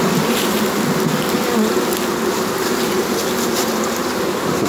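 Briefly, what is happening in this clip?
Honeybees buzzing steadily around an opened wooden hive, a continuous hum with single bees passing close now and then.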